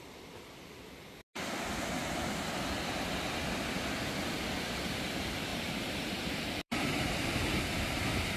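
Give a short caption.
Steady rush of fast-flowing river water, heard across several cut-together clips.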